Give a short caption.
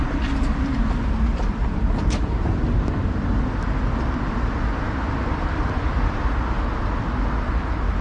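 Steady city street traffic noise, with a few short sharp clicks.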